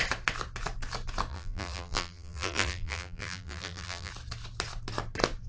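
Tarot cards being shuffled by hand: a quick, irregular run of papery flicks and slaps, several a second, stopping just before the end.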